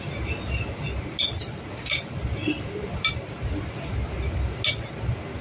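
Fork and spoon clinking against a ceramic bowl as salad leaves are tossed: about five sharp clinks, a few in quick succession around the second second, over a low steady rumble.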